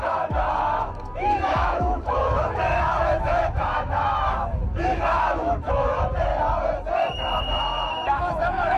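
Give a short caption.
A large crowd of protesters shouting and yelling together, loud and continuous, with many voices overlapping.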